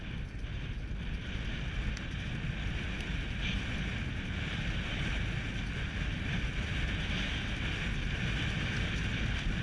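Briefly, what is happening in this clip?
Wind rushing over the microphone of a camera ridden on a galloping racehorse, with the dull beat of hooves on turf underneath.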